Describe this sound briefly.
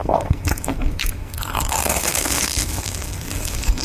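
Close-miked crunchy bites and chewing of a fried Korean corn dog's crisp coating, with many small irregular crackles.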